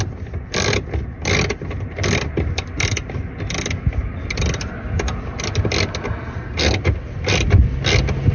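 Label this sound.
ratchet wrench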